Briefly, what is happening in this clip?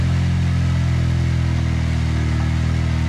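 Quad bike (ATV) engine held at high revs while its wheels spin in deep mud, the machine bogged down.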